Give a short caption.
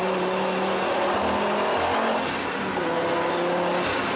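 Turbocharged inline five-cylinder engine of a 550+ hp Volvo 850 T5R heard from inside the cabin under hard driving.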